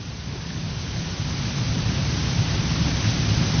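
Steady recording hiss with a low rumble, swelling gradually louder through a pause in speech: the recorder's automatic gain turning up the noise floor. A man's voice cuts in near the end.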